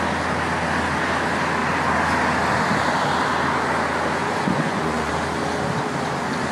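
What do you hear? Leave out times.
Steady city road traffic.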